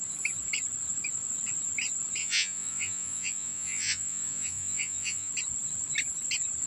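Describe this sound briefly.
Steady high-pitched insect drone, cricket-like.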